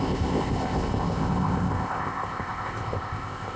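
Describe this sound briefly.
Steady rumble of riding on a motorcycle, with road and wind noise.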